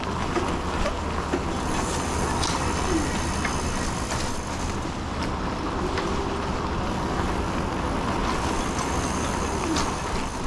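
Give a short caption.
Wind rumbling on the microphone of an e-bike riding along a wet paved path, with tyre noise from the wet surface.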